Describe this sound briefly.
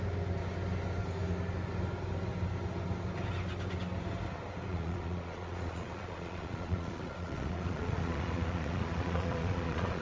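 The diesel engine of a 100 HP rubber-tracked tractor running steadily as it tills a flooded, muddy field.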